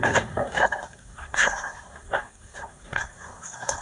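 Pages of a book rustling as it is handled and opened, a string of short papery rustles and soft taps with one sharper tap about three seconds in.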